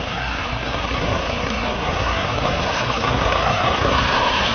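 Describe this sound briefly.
Eurocopter EC155 (Airbus H155) helicopter with its twin turboshaft engines, main rotor and Fenestron tail rotor running on the ground.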